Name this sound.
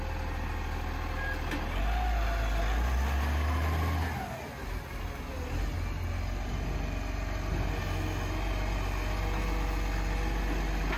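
garbage truck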